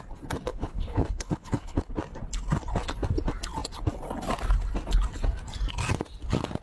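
Close-up crunching and crackling of frost-covered ice: fingers scraping through frost in a bowl, then biting and chewing a frosted piece. A dense run of sharp clicks throughout, loudest in the bite about four and a half to five and a half seconds in.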